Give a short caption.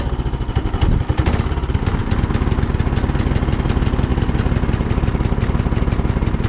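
Small gas engine on a homemade track sled starting with the choke on, catching almost at once and running steadily.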